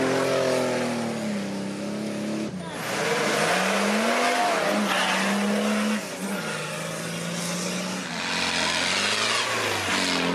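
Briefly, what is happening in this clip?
Off-road 4x4 engines revving hard, their pitch rising and falling again and again as the vehicles accelerate and ease off over rough terrain.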